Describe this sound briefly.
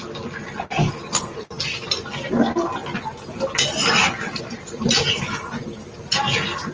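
Metal pot lid and spoon clattering against a cooking pot of chicken curry as it is uncovered and stirred, with irregular sharp clinks and scrapes.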